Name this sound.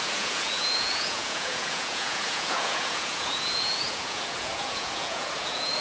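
bird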